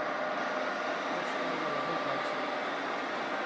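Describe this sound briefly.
Sajo MC 500 horizontal machining centre running under program control: a steady mechanical hum with a steady whine in it.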